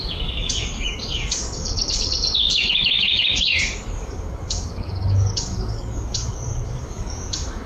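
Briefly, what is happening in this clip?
High-pitched, buzzing animal calls outdoors.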